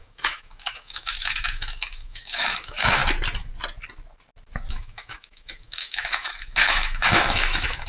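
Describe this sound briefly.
Trading-card pack wrappers being torn open and crinkled, one after another, with the cards handled between them.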